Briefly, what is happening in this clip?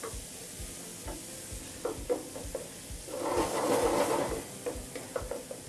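Minced onion, garlic, ginger and shiitake sizzling in oil in a frying pan, being sautéed over medium heat until soft. A wooden spatula stirs and scrapes through the mixture and taps against the pan.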